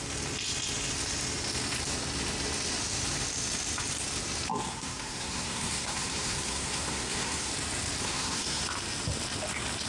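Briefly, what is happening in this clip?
Slices of raw beef sizzling steadily on the hot griddle plate of an electric grill-and-hotpot pan.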